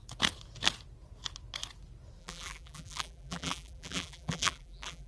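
Hand digging in dry, stony soil: about a dozen irregular crunching scrapes, roughly two a second, as the soil and stones are dug and raked out of the hole.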